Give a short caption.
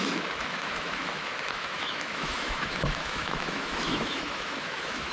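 Light rain falling as a steady hiss, with scattered sharper drop ticks and a couple of louder knocks.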